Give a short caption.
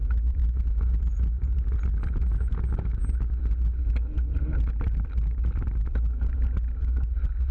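Mountain bike riding over dirt singletrack: a steady low rumble of wind buffeting the microphone, with rattles and knocks from the bike jolting over the rough trail.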